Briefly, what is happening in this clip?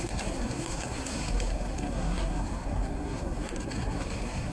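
Hands handling a cardboard parcel and its bubble wrap: scattered scrapes, clicks and a short plastic rustle, over a steady low mechanical hum.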